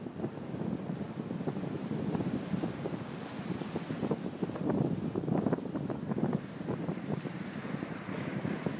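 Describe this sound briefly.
Surf breaking in small waves and washing up a sandy shore, mixed with wind buffeting the microphone in irregular gusts.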